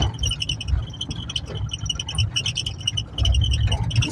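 Car driving, heard from inside the cabin: low engine and road rumble that grows louder about a second before the end. A high, rapid chirping trill continues throughout.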